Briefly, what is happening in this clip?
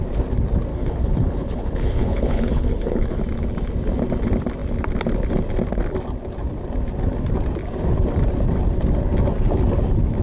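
Cyclocross bike ridden hard over bumpy grass and dirt: a steady rumble of tyres and frame with constant small rattles, picked up through a camera mounted on the handlebars.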